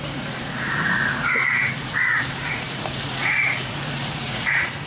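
A crow cawing about five times, each caw short and separate, over a low steady hum.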